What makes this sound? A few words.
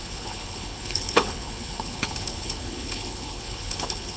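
wrench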